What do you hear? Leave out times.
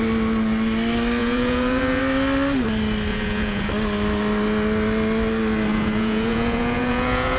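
Sport motorcycle engine pulling steadily on a climbing mountain road.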